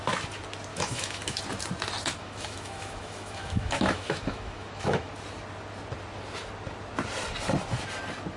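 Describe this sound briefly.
Cardboard box and paper inserts of a tempered-glass screen protector being opened and handled by hand: irregular sharp taps, clicks and scrapes of card.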